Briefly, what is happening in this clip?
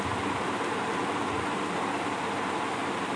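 Steady, even background noise, a hiss and rumble with no distinct events.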